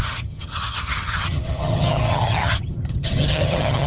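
A hand digging into wet beach sand at a clam hole, a gritty scraping and crunching that swells about one and a half seconds in, breaks off briefly near three seconds, then goes on.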